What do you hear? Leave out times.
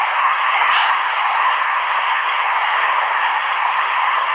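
Steady hiss of background noise.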